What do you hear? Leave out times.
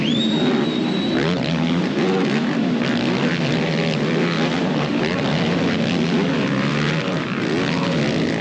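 Several racing ATV (quad) engines revving and shifting as the quads run the motocross track.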